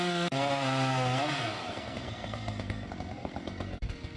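Chainsaw running at full throttle as it cuts the second lip of a felling notch in a tree trunk. About one and a half seconds in the revs drop, and it runs on at a low idle with a fast ticking.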